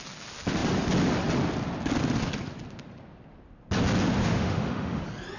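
Fireworks going off: a sudden loud report about a second in, then a long hissing crackle as a volley of sparkling tails rises, fading away. A second abrupt loud report just before four seconds, fading off again.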